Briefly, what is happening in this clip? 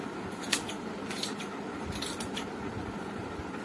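Scissors snipping through cloth.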